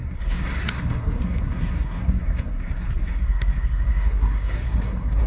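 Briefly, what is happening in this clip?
A person biting into and chewing a large foil-wrapped burrito, the foil wrapper crinkling in scattered small crackles, over a steady low rumble.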